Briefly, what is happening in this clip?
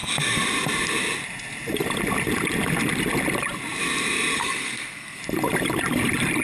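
Scuba diver breathing through a regulator underwater.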